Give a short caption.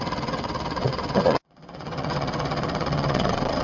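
Renault 651-4 tractor's diesel engine running while its front loader handles round bales. The engine note swells and drops several times and breaks off abruptly at a few points.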